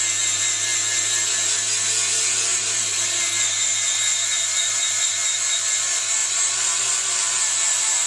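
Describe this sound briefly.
Angle grinder with an abrasive disc grinding mill scale off a steel flat bar, a steady harsh grinding hiss over the motor's hum. The motor's pitch drops as the disc bites into the steel and stays low under load.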